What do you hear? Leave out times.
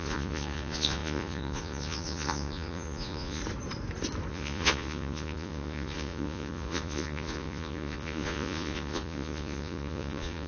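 A goat kid biting and chewing a tomato held in a hand, heard as irregular sharp clicks and crunches.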